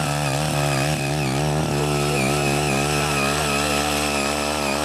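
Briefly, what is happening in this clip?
CHING YEE CY80 mini cultivator's small engine running at low speed.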